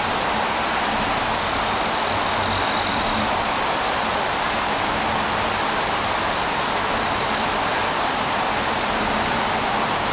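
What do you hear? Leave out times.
Insects singing: a steady high-pitched drone that does not let up, over a soft background hiss.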